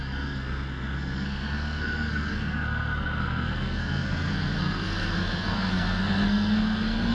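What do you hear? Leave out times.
2008 Polaris Dragon Turbo snowmobile's turbocharged engine running under way, its pitch rising and falling with the throttle.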